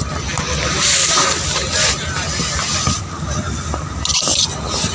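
Applicator dauber scraping and clicking against the metal rim of an open tin of uPVC solvent cement, with a quick cluster of sharp clicks a little past four seconds in.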